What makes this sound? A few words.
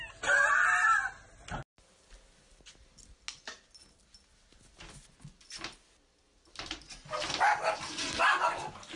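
dog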